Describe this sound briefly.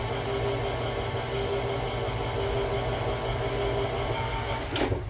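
Electric can opener running steadily as it cuts around a can lid.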